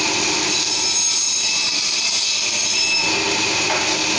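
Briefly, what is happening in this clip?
Butcher's meat bandsaw running steadily as a mutton leg is pushed through the blade.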